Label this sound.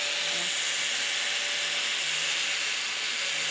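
angle grinder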